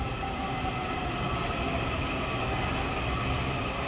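Washington Metro subway train pulling into an underground station and running past along the platform: a steady, loud rumble of wheels on rail with a faint steady whine over it, echoing under the vaulted concrete ceiling.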